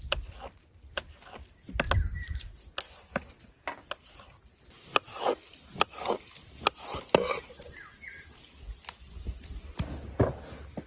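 A knife knocking irregularly on a cutting board as fruit is chopped.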